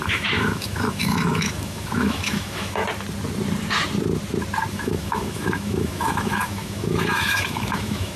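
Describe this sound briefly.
A cat eating small chunks of food from a plastic bowl: faint, irregular chewing with small clicks.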